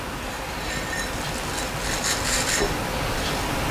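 A scrubber rubbing inside a drinking glass: a few faint, brief scraping sounds about two to three seconds in, over quiet room tone.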